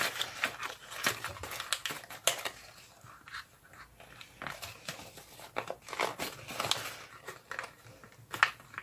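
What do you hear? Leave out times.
Folded origami paper crinkling and rustling as fingers pinch and shape a paper butterfly's crumpled wings, with irregular small crackles.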